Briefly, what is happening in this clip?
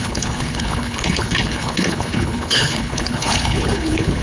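Plantain slices deep-frying in a pot of hot oil: the oil sizzling and bubbling steadily, with scattered crackling pops.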